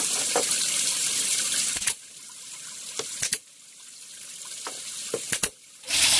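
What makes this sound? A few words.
bamboo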